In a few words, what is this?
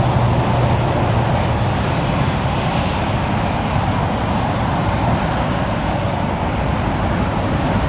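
traffic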